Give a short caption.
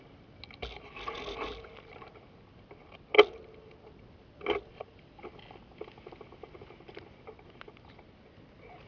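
Mountain bike coasting down an asphalt road.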